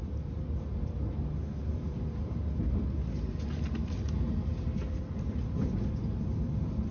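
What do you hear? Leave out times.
Cabin sound of a Tohoku Shinkansen Hayabusa (E5 series) pulling out and gathering speed.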